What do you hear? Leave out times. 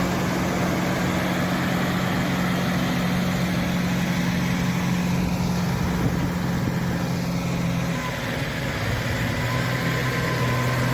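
Diesel engines of a Kubota tractor and a loaded tipper truck running hard as they work to pull the truck out of soft ground.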